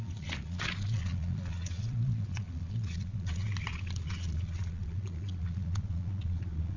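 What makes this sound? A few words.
cat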